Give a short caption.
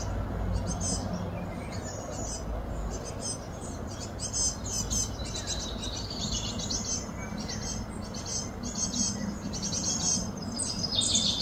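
Outdoor ambience of wild birds chirping and singing.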